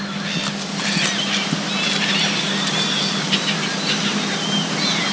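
A large flock of gulls calling, many short overlapping calls at once, over a steady low hum.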